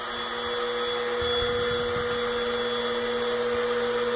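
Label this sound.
vacuum cleaner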